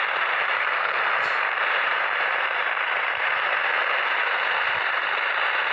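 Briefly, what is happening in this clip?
Transistor radio's loudspeaker giving out a loud, steady hiss of static, with faint snatches of a broadcast voice showing through now and then.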